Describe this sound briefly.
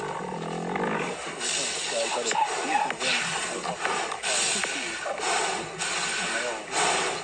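Lions growling as they attack and feed on a downed Cape buffalo.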